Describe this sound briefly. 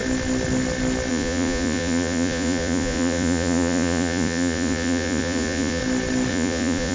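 Twin electric motors and propellers of a Multiplex Twinstar 2 model plane droning steadily in flight, heard from on board the plane.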